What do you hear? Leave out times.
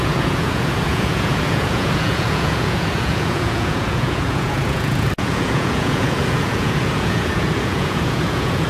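Dense city street traffic, mostly motorbikes and scooters with some cars, engines and tyres making a steady mixed rumble with no single vehicle standing out.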